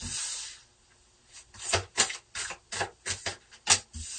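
Playing-size oracle cards being slid across a tabletop and laid down, with a soft sliding rub at the start, then about ten light clicks and taps of card handling over the next three seconds and another short slide near the end.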